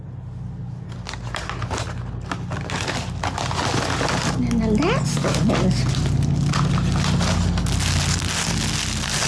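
Crinkly plastic packaging rustling and crackling as a packaged scarf is handled and pulled out, in many small sharp crackles that grow louder through the second half.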